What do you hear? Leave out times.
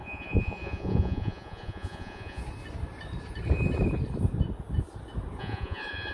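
Many people clapping from windows and balconies across a housing estate, heard from high up.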